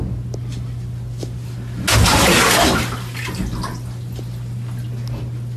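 A sudden splash in a filled bathtub about two seconds in, the water noise dying away over about a second, over a steady low hum.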